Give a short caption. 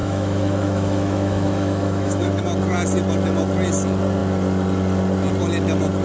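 A wooden river boat's motor running steadily under way.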